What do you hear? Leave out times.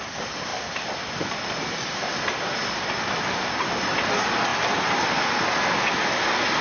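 Ty42-class steam locomotive rolling slowly past at close range: a dense hiss and rumble of steam and running gear that grows louder as it draws level, with a thin high squeal over it.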